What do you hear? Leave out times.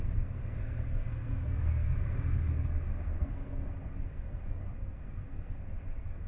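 Car driving on a wet road, heard from inside the cabin.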